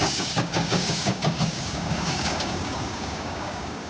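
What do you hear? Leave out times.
Class 50 steam locomotive working past at close range: quick, regular exhaust beats over steam hiss.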